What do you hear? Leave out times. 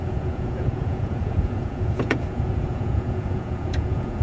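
Low, steady rumble of a running Mercedes-Benz GLC300 heard inside its cabin, with a few faint, scattered clicks from the infotainment controller as the menus are scrolled.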